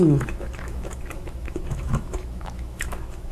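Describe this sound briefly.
Close-miked wet chewing of soy-marinated raw shrimp, with many small mouth clicks.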